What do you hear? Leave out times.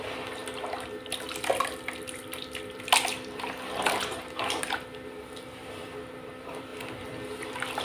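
Hands squeezing and kneading thin, watery mud in a plastic basin, making irregular wet squelches and splashes.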